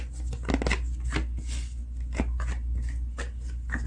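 Tarot cards being handled and laid down on a cloth-covered table: scattered soft taps and slides of card stock over a steady low hum.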